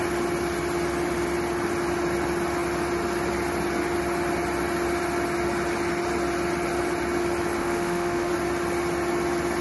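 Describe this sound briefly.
Massey Ferguson 6712 tractor's diesel engine running steadily, with a constant even tone over the engine noise, as the tractor creeps forward very slowly in its super creeper gear.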